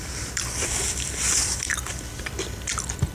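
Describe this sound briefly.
Close-miked chewing and crunching of a vegetable salad with shredded cabbage, in irregular bites, with sharp clicks and scrapes of a spoon in a clear plastic takeaway box.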